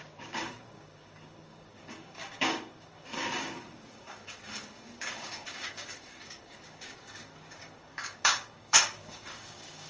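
Light knocks and scrapes of metal puja vessels and a plate being handled, then a matchstick struck twice in quick succession on its box near the end, lighting it.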